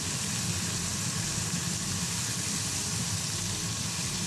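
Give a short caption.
Thinly sliced beef sizzling steadily in hot oil in a nonstick frying pan as it is turned with chopsticks, with a steady low hum underneath.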